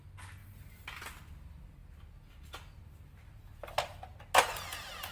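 Modern M3700B 7-inch miter saw being handled with its motor off: light rustling, then a sharp click about four seconds in and a louder metallic clack just after as the saw head is pushed down, with a brief ringing that dies away.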